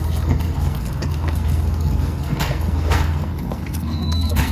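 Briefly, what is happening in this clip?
A Vizsla licking and lapping yogurt out of a small glass bowl: wet mouth and chewing sounds in a steady rhythm of laps, with occasional sharp clicks against the bowl.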